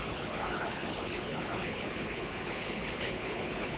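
Steady background noise of a small grocery store, with faint voices in the background.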